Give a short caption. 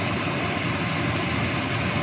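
Steady rumbling noise from a gas stove burner under a wok of chicken simmering in coconut milk, running evenly with no distinct knocks or changes.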